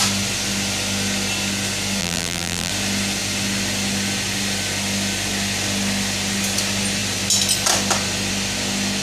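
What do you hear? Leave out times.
Bench aluminium-profile cutting machine running with a steady hum.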